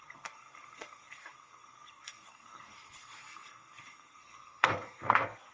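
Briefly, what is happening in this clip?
Earthenware pot of noodle soup simmering on a gas stove, faint small bubbling ticks over a steady low hiss.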